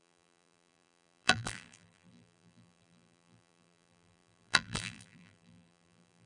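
Two shots from a Savage 64F semi-automatic .22 LR rifle, about three seconds apart. Each is followed a fraction of a second later by a second sharp crack.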